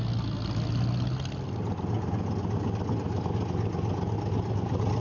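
V8 engines of classic American muscle cars rumbling past at low speed: first a 1968 Dodge Charger's V8, then, about two seconds in, a C2 Corvette convertible's V8 through its side-mounted exhaust pipes, revving up slightly near the end.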